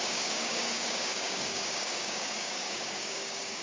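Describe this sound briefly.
The Haha no Shirataki waterfall: water falling onto rock in a steady rushing hiss.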